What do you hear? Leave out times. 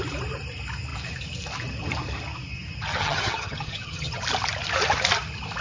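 Pond water splashing and sloshing as a person wading chest-deep sweeps weeds with a long pole.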